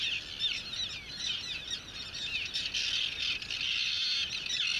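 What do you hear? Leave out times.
Common tern colony calling.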